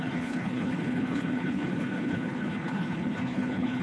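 Steady cabin hum and hiss inside a Boeing 737-800 airliner, with a few faint, steady whining tones above it.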